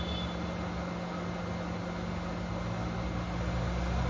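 Steady low motor hum with a soft hiss of moving air, unchanging throughout.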